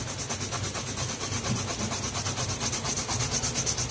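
A pale pastel pencil rubbing back and forth over grainy watercolour paper in quick, even shading strokes, several a second.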